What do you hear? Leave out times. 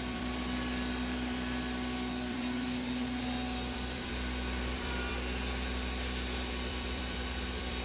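Double-chamber herb grinder (pulverizer) running steadily: a loud mechanical hum with a high whine above it.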